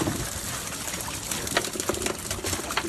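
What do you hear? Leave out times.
Water streaming and dripping off a cast net full of live baitfish, with the fish flapping and slapping on the boat deck in many quick, irregular taps.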